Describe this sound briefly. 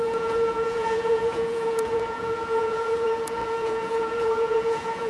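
Electric commuter train at the station: a steady electrical whine held at one pitch, over street noise.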